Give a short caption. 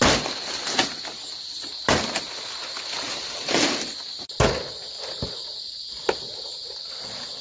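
A blade chopping bamboo: about twenty sharp strikes in irregular runs.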